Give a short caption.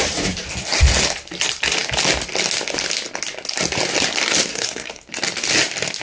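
Plastic sweet packets crinkling as they are handled and shaken.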